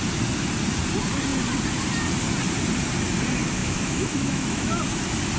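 Steady rush of a small waterfall pouring over rocks into a pool, with faint voices of people playing in the water.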